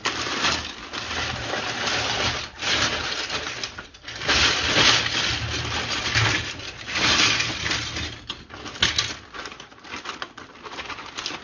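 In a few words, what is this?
plastic bag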